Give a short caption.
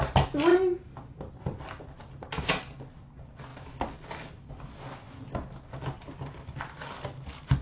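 Trading-card pack wrappers being torn open and crinkled by hand, with the cards inside being handled in a quick, irregular run of small clicks and rustles.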